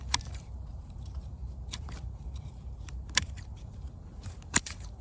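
Bypass pruning shears snipping small suckers off the base of a fig tree: four sharp snips about a second and a half apart, the last the loudest, with lighter clicks of the blades between.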